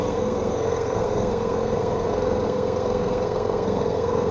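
Sailing yacht's inboard diesel engine running steadily as the boat motors slowly, a constant hum.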